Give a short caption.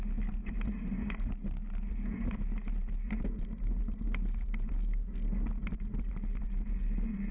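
Mountain bike descending a rough dirt forest trail, heard from a camera on its handlebars: a loud steady rumble of tyres and rushing air, with dense rattling clicks from the bike jolting over bumps.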